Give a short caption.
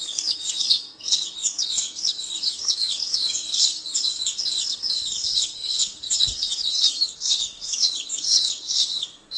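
A brood of day-old chicks peeping continuously, many rapid, high, falling peeps overlapping.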